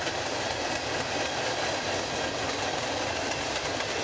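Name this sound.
freight train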